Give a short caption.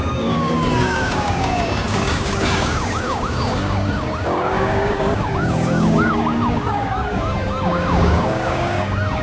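Several police car sirens wailing and yelping over car engines and tyre noise, with a few sharp bangs.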